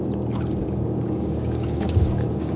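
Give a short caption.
A small motor running with a steady low hum aboard a small fishing boat.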